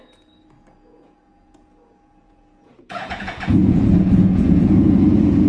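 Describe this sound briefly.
Yamaha YZF-R1's crossplane inline-four breathing through an SC-Project exhaust.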